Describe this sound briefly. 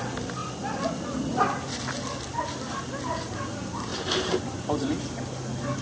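German Shepherd puppy about 12 weeks old making short, scattered high calls as she bites and tugs a rag, some of them rising in pitch. A low steady hum runs underneath.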